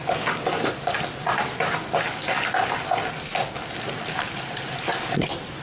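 Wire whisk stirring thick gram-flour batter in a stainless steel bowl: faint, irregular clicks and scrapes of the wires against the bowl, several a second, with a louder knock about four and a half seconds in.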